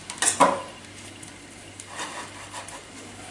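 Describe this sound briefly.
Gritty rustling and clattering of granular bonsai soil shifting as a mulberry bonsai is raised a little in its pot.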